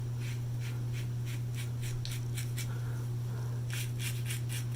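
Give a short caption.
GEM Pushbutton single-edge safety razor scraping through lathered stubble in short strokes, a faint rapid scratching of cut whiskers. A steady low hum sits underneath.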